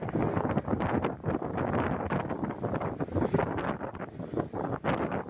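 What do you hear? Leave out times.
Heavy wind buffeting a phone microphone on the open load bed of a moving truck, over the truck's running and road noise. Many short knocks and rattles run through it.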